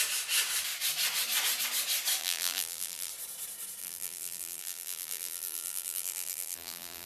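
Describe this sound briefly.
Sandpaper rubbing back and forth on a cleaver's ash wood handle in quick, rhythmic strokes, broken into several short stretches.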